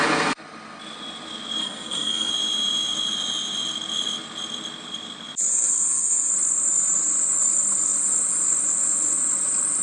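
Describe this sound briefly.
After a few faint clicks, a power tool runs loudly and steadily while a steel pin is sanded against its abrasive belt. It stops suddenly.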